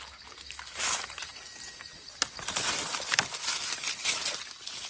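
Dry leaf litter and twigs rustling and crackling as a small knife digs into the forest floor around a wild mushroom, with a couple of sharp snaps in the middle.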